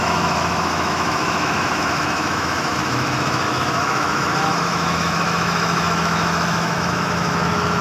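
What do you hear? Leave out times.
ABG asphalt paver running steadily.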